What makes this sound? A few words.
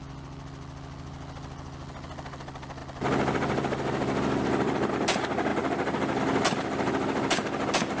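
shotgun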